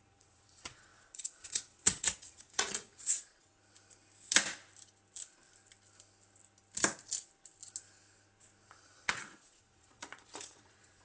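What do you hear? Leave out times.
Chef's knife tapping and scraping on a plastic cutting board while garlic cloves are trimmed and peeled: irregular sharp clicks, some in quick clusters, over a faint steady hum.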